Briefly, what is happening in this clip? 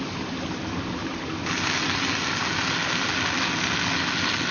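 Steady sizzling and bubbling of spaghetti and bolognese sauce cooking in a pan over a wood fire, with a few sharp clicks.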